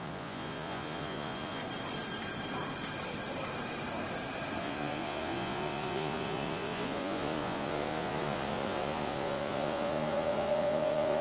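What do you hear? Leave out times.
MTR K-Train electric metro train running through the underground station without stopping.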